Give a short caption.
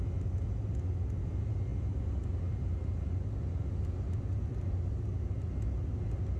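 Jet airliner cabin noise while rolling on the ground: a steady low rumble from the engines and wheels.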